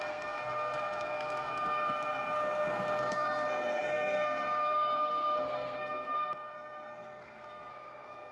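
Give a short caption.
Sound decoder in a model ÖBB Taurus electric locomotive playing the Taurus traction sound as the train pulls away.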